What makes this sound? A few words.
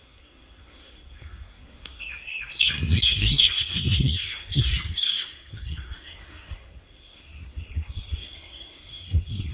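bird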